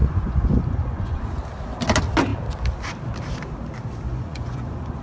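Rustling and handling of a take-down bow and its bowstring, with a cluster of sharp clicks about two seconds in that is the loudest part, over a low rumble.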